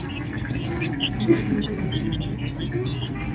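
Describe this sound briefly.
A brood of native village chicks cheeping constantly in quick, short, falling peeps, with lower clucking from the mother hen as they feed on scattered rice.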